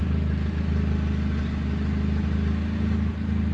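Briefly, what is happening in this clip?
Turbocharged Toyota 3RZ 2.7-litre four-cylinder engine running steadily at idle in the truck.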